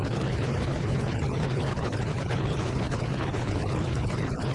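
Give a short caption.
Motorcycle engines idling, a steady low rumble that does not change.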